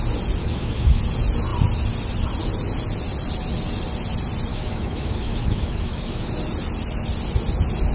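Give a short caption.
Steady chorus of insects, an even high-pitched drone with a faint regular pulse.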